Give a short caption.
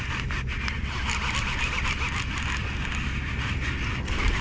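Wind blowing across the microphone: a steady rumble with an even rushing hiss, briefly dipping a couple of times.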